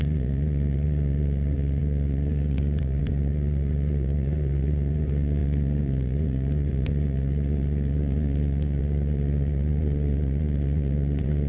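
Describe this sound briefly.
John Deere Gator 855D's three-cylinder diesel engine running at a steady speed while the vehicle drives over a muddy dirt track, heard from beside the front-left wheel.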